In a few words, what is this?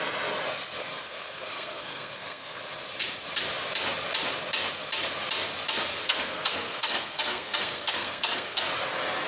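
hammer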